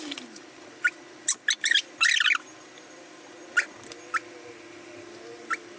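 Irregular sharp taps and clicks of a pen on a tablet's glass screen, a few single taps with a quick run of taps about two seconds in.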